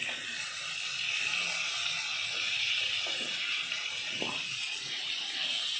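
Wooden spatula scraping fried pointed gourd and potato pieces around an aluminium kadai, over a steady hiss of frying in the hot pan. A few separate scrapes stand out, the clearest about four seconds in.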